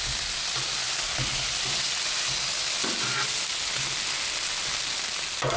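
Beef burger patties and buttered Texas toast sizzling steadily on a hot Blackstone 28-inch Pro Series flat-top griddle, with a brief louder clatter near the end.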